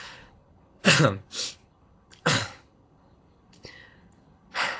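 A man's voice clearing his throat in short coughs, three times: about a second in, about halfway, and near the end.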